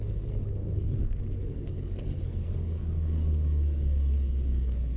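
Inside the cabin of a Renaultsport Mégane Cup: the turbocharged four-cylinder engine drones under the tyre noise from a soaking-wet road, getting louder about halfway through as the car pulls harder.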